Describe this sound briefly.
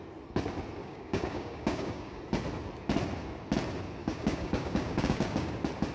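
Fireworks display.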